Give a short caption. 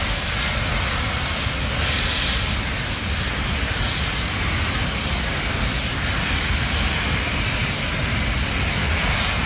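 Steam locomotive passing close with its cylinder drain cocks open, giving a loud hiss of escaping steam.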